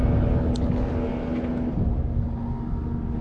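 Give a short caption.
Steady engine drone with several held tones over a low rumble.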